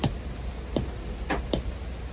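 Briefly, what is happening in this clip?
Apple Pencil tip tapping on the iPad's glass screen.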